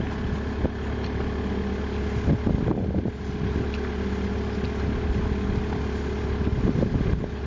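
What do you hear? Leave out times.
Kubota compact wheel loader's diesel engine running steadily, with a few light knocks over it.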